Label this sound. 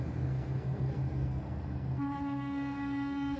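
siren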